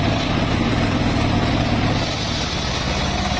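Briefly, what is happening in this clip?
Homemade bench circular saw running steadily as its blade rips lengthwise through logs, a continuous loud mechanical noise.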